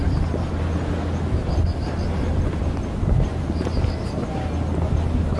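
Footsteps walking on a paved street, with scattered soft knocks over a steady low outdoor rumble. Short runs of faint high chirps come a few times.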